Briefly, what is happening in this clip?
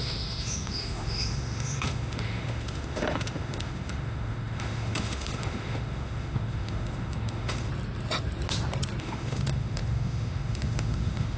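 Wood fire crackling in a steel fire pit.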